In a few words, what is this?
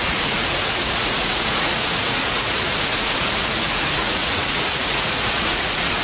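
static noise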